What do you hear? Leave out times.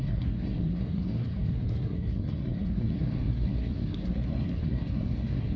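Steady car engine and road noise heard from inside the cabin, with a low hum that shifts a little as the car moves, and rain on the car.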